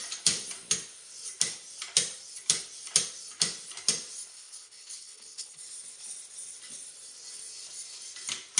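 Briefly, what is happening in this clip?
Diamond sharpening paddles of a Wicked Edge guided sharpener stroked along a Zero Tolerance knife blade.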